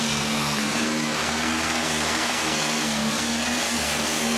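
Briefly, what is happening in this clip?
John Deere Limited Pro Stock pulling tractor's turbocharged diesel engine running at high revs under full load while dragging the weight sled.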